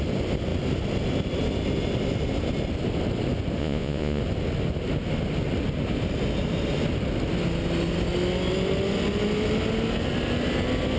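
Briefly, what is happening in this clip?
Suzuki B-King's inline-four engine and the rush of air while riding at speed, a steady loud low rumble.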